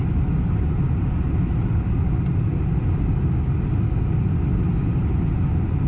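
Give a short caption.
Steady cabin noise of a Boeing 747-400 on its approach descent, heard from a window seat over the wing: an even, deep rumble of airflow past the fuselage and its four GE CF6-80C2 turbofans, unchanging throughout.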